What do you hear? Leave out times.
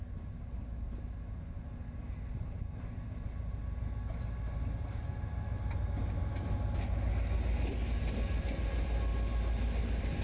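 A passenger train pulls in behind a Pakistan Railways HGMU-30 diesel-electric locomotive.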